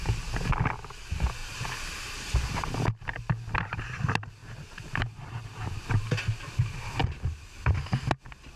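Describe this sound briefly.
Steam locomotive at work: a steady hiss of steam over a low rumble, with scattered knocks.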